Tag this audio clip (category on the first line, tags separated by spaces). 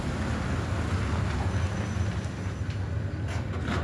Sound effects > Vehicles
transportation bus